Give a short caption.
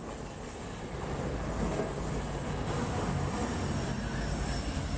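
Amtrak Pacific Surfliner passenger train.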